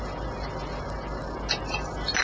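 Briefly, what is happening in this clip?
Light plastic clicks and taps of a styrene model kit sprue being picked up and handled over a cutting mat: scattered single ticks.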